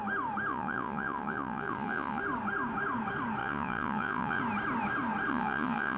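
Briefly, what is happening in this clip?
Siren of an NYPD Emergency Service Unit Ford F550 truck responding.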